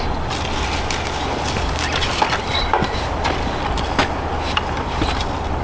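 Steady low wind rumble on the microphone, with a few short sharp clicks and knocks about two to four seconds in.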